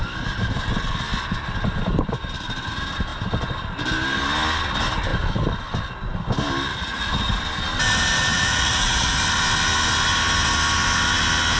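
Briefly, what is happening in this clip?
A 1983 Yamaha IT 250's two-stroke single-cylinder engine revving up and down hard on a rough trail, with the bike clattering over bumps.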